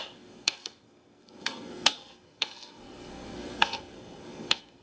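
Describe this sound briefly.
A metal spoon stirs thick peanut sauce in a ceramic bowl, clinking against the bowl's side about a dozen times with soft swishing in between.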